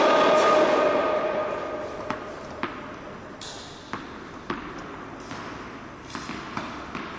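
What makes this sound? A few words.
tennis ball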